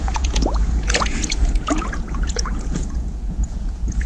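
Light, scattered splashing and dripping of lake water as a small carp is lowered over the side of an inflatable boat and released, over a steady low rumble.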